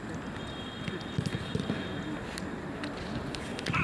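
Two sharp thuds of a football being struck, about a third of a second apart, followed by a few lighter knocks, over faint voices.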